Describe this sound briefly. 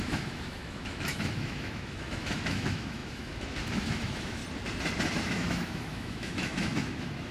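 Double-stack intermodal container train rolling past.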